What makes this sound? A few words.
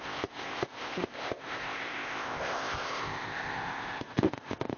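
fireworks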